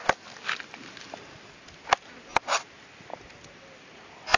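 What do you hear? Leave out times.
Sharp knocks and clicks, about a dozen, at irregular intervals over a steady rustling hiss.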